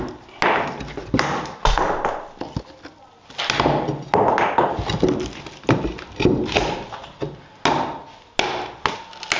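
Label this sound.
pry bar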